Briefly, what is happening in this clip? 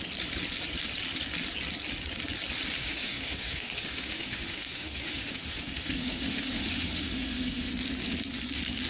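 Bicycle rolling along a crushed-stone rail trail: a dense, continuous crunching and rattling of tyres and frame on the gravel, with wind rumbling on the microphone.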